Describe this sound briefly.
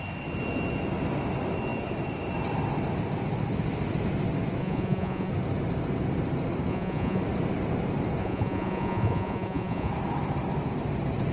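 YFB-DY300 valve test bench's pumps running steadily, a loud even machine drone.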